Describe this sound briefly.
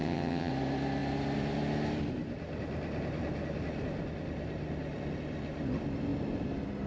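Kawasaki Ninja H2 SX's supercharged inline-four running as the motorcycle is ridden along, heard with wind and road noise.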